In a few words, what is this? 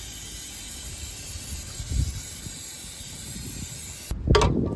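spray can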